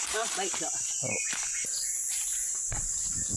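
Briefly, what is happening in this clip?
Insects buzzing in a steady high chorus.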